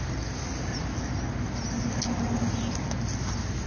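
A motor vehicle running: a steady low rumble with a faint engine tone in the middle, and a few light clicks.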